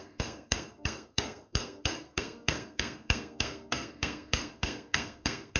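Hammer lightly tapping a socket to drive a new tripod (inner CV joint spider) onto the splined end of a driveshaft, about three even metal-on-metal taps a second, each with a short ring.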